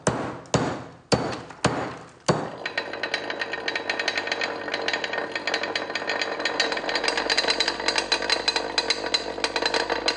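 A pestle pounding ore in a steel percussion mortar, five sharp ringing blows about two a second, ore being crushed. About two seconds in, a vibrating disc mill starts with a fast, continuous metallic rattle and a steady whine as its steel grinding set pulverises the crushed ore to powder.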